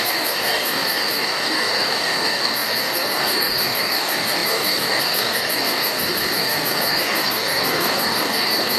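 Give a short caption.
Steady chorus of crickets and other insects trilling at several pitches at once, the highest one a fast, even pulsing.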